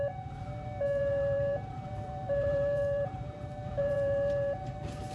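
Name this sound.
level crossing alarm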